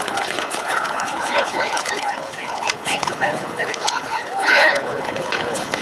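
Overlapping voices of players and spectators calling out around a futsal court, with a louder shout about five seconds in, and a few sharp knocks of the ball being kicked.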